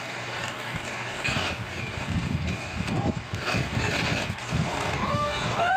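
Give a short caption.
Clothes being hand-washed in a basin of soapy water.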